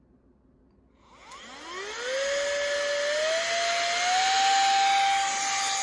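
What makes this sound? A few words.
air duster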